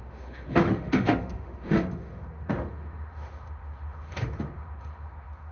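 Aluminium car-trailer loading ramps being handled and set down: a quick run of sharp metallic clanks in the first three seconds and one more about four and a half seconds in, over a low steady hum.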